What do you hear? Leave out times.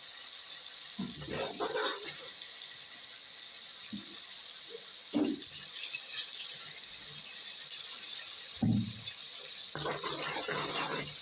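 Onion-tomato masala frying in hot oil in a metal kadai: a steady sizzle, with now and then a spatula scraping and knocking against the pan as it is stirred.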